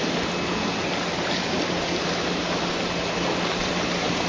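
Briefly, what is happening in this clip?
Steady rushing of flowing creek water.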